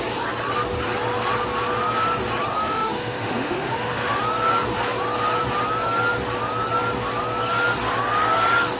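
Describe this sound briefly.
Vacuum cleaner running steadily as its hose and upholstery tool are stroked across fabric sofa cushions.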